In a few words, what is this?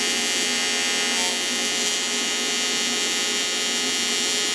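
welding arc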